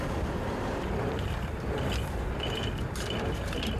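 Boat's line reel winding in a hand-guided trolling line whose hooks have snagged on the sea bottom, over the steady low rumble of the boat's engine, with short high squeaks in the second half.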